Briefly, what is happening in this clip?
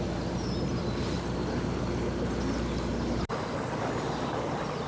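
A passing narrowboat's diesel engine running steadily.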